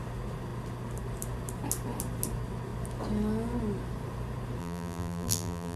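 A few sharp, light clicks, a cluster about one and a half to two and a half seconds in and a louder single one near the end, from plastic makeup items being handled. Between them, about three seconds in, comes one short pitched sound under a second long that bends upward at its end.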